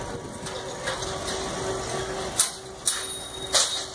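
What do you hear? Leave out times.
About six hammer blows on the steel frame of a Ferris wheel being dismantled.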